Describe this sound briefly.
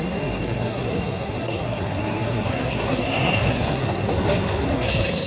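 Freight train rolling past with a steady rumble of wheels on rail and clickety-clack.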